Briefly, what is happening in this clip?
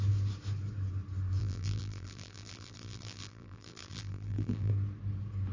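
Nail file rasping against toenails in runs of quick back-and-forth strokes, with pauses between them; faint.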